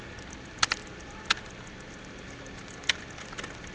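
About four short, sharp paper clicks and crinkles from a folded printer-paper fortune teller being worked by hand, over a steady background hiss.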